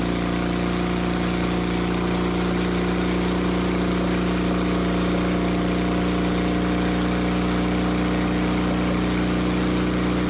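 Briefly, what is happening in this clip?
Timber Harvester bandsaw mill's engine running steadily.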